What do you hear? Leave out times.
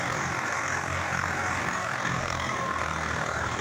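Al-Ghazi tractor's diesel engine running steadily, driving a wheat thresher, with the thresher's steady whirring rush over the engine hum.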